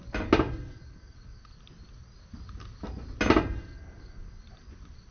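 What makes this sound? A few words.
cattle chute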